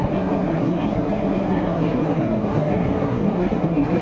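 81-717/714 metro train running along the track: a loud, steady rumble with a faint high squeal now and then.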